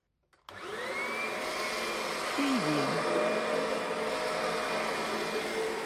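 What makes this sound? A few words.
vacuum cleaner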